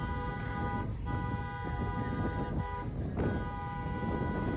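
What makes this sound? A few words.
car horn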